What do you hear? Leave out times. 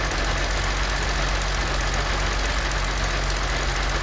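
Rolls-Royce Merlin XX supercharged V12 aero engine running loud and steady on a test stand, turning its propeller, on its first run after a rebuild.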